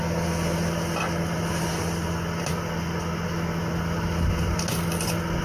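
A steady low hum runs throughout, with two sharp clicks, about two and a half seconds in and about four and a half seconds in.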